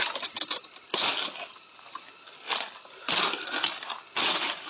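Footsteps crunching through dry leaf litter and brushing against undergrowth, in irregular crackling bursts.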